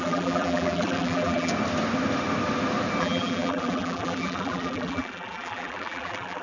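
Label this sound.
tram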